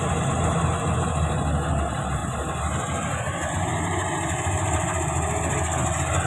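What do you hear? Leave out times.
A combine harvester's diesel engine runs steadily as it harvests rice, with a hiss above the engine hum.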